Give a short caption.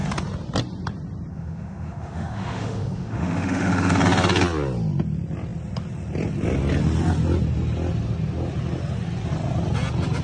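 Dirt bike and ATV engines revving as they ride past along the street.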